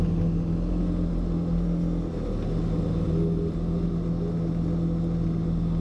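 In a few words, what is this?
truck engine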